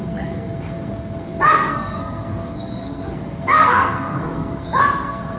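A dog barking three times: once about two seconds in, again two seconds later, then once more a second after that. A low steady hum of city background runs beneath, and a bird chirps faintly between the barks.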